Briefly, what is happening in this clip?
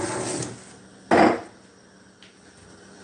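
Three sharp knocks of kitchen items being handled and set down.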